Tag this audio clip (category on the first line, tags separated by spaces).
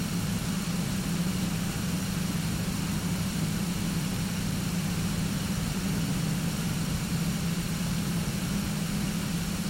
Soundscapes > Nature
meadow nature natural-soundscape